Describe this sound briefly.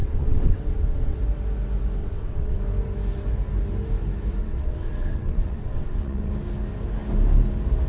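Electric train running along the track with a steady low rumble.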